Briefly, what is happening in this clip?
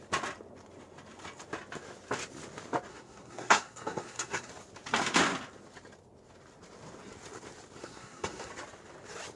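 Thin sheet-metal stove panels and stovepipe sections being handled and pulled out of a fabric carry bag. The bag rustles, and the metal gives off irregular knocks and clatters.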